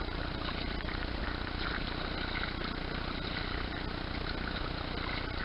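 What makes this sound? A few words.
wind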